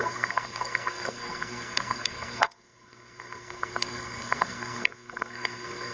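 Kayak paddling: paddle strokes in the water with scattered small ticks and drips, and two sharp knocks, about two and a half and five seconds in, each followed by a moment of near silence.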